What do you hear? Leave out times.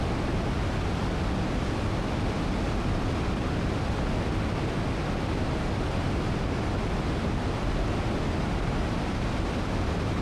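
River rapids in heavy, churning flow: loud, steady rushing whitewater.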